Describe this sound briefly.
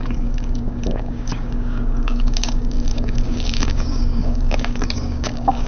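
Close-miked eating of a Korean corn dog: biting into the crisp fried coating and chewing, with many sharp crunches.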